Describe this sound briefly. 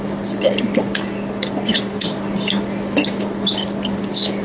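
Mouth sounds of a person silently mouthing words: soft lip smacks, tongue clicks and breathy whispered hisses, scattered irregularly over a faint steady hum.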